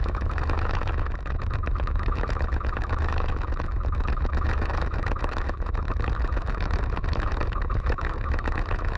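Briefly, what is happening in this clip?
Engine of a motorised outrigger fishing boat running steadily under way, with wind and water rushing past the hull.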